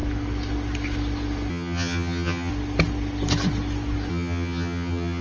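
Steady low hum with a constant tone, and over it a few faint clicks and taps of fingers working a replacement transistor's leads into the holes of a circuit board. The sharpest click is about three seconds in, with a couple more just after it.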